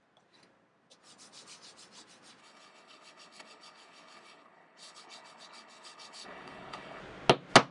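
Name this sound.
rubbing leather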